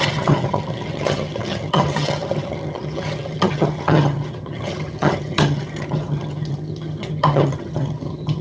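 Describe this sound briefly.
A wooden spoon stirring a thick mix of shredded chicken, buffalo sauce and cream cheese in a stainless steel pot, knocking and scraping against the pot's sides and bottom.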